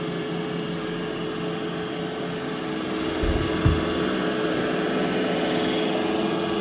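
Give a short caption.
iRobot Roomba i7+ robot vacuum running on a hardwood floor: a steady motor whine with the hum of its suction and brushes.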